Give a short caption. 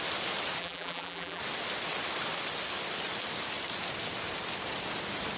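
Steady rain falling on a wet surface: an even, unbroken hiss in which no single drops stand out.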